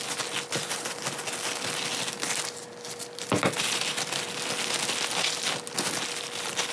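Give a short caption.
A disposable plastic glove crinkling and rustling as a hand works seasoning into raw chicken pieces, with scattered sharp clicks and knocks.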